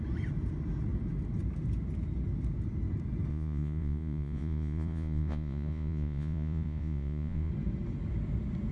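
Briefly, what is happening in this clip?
Steady low rumble of a jet airliner's engines and airflow heard from inside the cabin on final approach.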